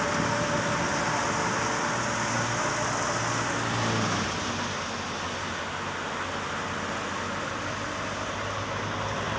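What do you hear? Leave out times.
Tractor engine running steadily while driving a reaper binder cutting wheat.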